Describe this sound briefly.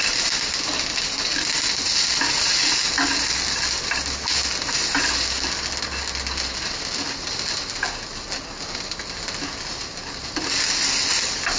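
Garlic scapes and small dried anchovies in a hot non-stick frying pan.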